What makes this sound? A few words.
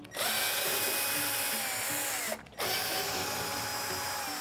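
cordless screwdriver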